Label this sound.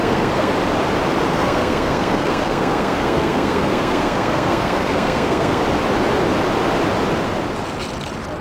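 waterfall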